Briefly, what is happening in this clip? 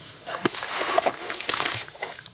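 Wet sand-cement lumps crumbled and squeezed by hand: gritty crunching, with sand and small pieces falling and splashing into shallow water in a plastic tub. It comes in bursts with short pauses.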